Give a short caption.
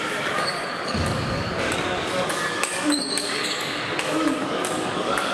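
Table tennis ball clicking off bats and table in a rally, mixed with clicks from rallies on other tables and background voices, echoing in a large sports hall.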